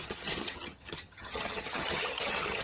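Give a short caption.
Paper and card perfume-sample sachets rustling and crinkling as hands shuffle them into a round box, with a few sharp clicks among the rustles.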